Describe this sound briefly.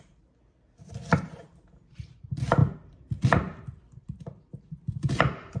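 Chef's knife chopping an onion on a wooden cutting board.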